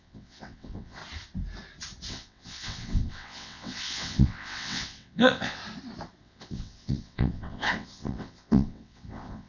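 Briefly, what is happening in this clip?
A person rolling and twisting on bare wooden floorboards in a cotton judo uniform. Irregular dull thuds come as the body, shoulders and feet land, with swishing and rustling of the heavy cotton cloth in between.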